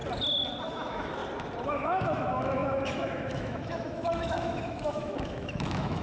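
Volleyball play in a gym hall: players' voices calling out and shouting, with a few sharp smacks of the ball being struck, echoing in the large room.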